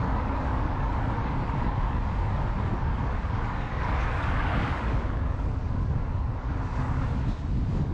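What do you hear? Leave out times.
Riding noise from a CSC City Slicker electric motorbike at road speed: steady wind rush and road noise.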